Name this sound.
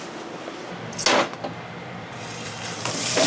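frying pan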